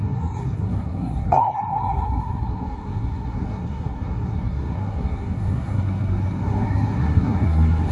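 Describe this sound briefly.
Fire engine siren.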